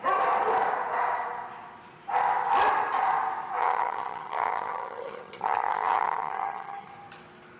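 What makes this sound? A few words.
dog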